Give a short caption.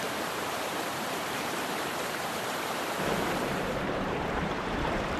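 Water of a small trout stream running over rocks: a steady rushing hiss.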